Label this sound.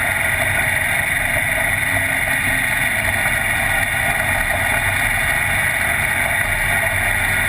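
race car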